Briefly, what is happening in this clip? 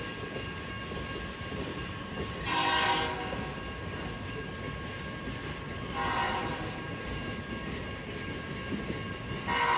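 A freight locomotive's multi-chime horn sounds six blasts, three long and three short, over the steady rolling rumble and clickety-clack of a long train of Triple Crown RoadRailer trailers on their rail bogies passing by.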